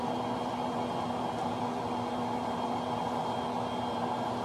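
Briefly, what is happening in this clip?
Built-in blower fan of a Gemmy airblown inflatable running steadily and inflating the figure. It makes an even whirring with a low hum and a faint high whine.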